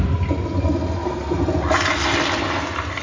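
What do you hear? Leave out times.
1999 American Standard Madera wall-hung toilet flushing through its flushometer valve.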